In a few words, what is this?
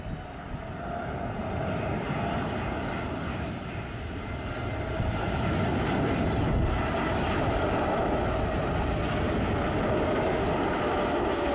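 jet airliner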